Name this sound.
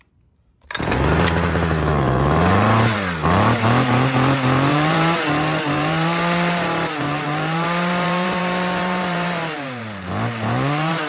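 hedge trimmer engine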